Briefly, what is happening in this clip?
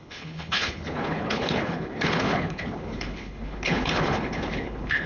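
Curtains being pulled back and old wooden-framed sliding glass windows being unlatched and slid open: clicks and knocks from the latch and frames, and rattling and scraping as the sashes move in their tracks.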